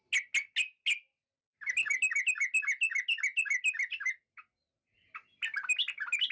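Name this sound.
bulbul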